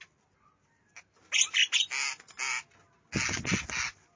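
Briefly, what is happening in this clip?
Javan mynas calling in harsh, loud bursts, in three bouts.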